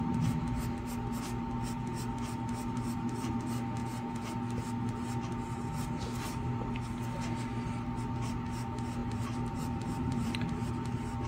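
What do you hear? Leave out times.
Wooden pencil scratching on paper in short repeated strokes while drawing small circles for wheels, over a steady low hum.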